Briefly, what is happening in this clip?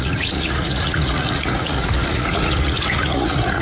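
Water trickling and dripping in a hair-wash basin.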